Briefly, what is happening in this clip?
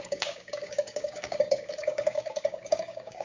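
Water poured in a steady stream into a glass jar holding white grains, the pitch of the filling rising steadily as the jar fills. A few sharp knocks come before the pour and one after it.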